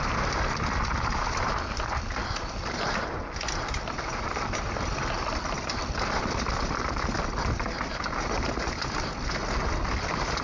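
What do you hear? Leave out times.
Mountain bike rolling fast down a dry dirt trail: tyres crunching over dirt and stones, with the bike clattering and rattling over bumps and wind rushing over the camera's microphone.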